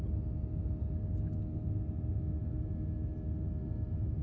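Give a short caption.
Jet airliner cabin noise: a loud, steady roar of engines and airflow, with steady engine tones held over it.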